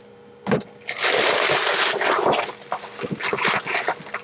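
Plastic packaging being handled: a single click a little under a second in, then a stretch of dense crinkling for about a second and a half, followed by scattered crackles.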